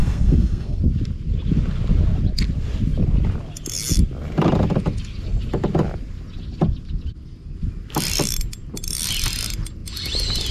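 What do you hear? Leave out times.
Wind rumble and handling knocks on a kayak.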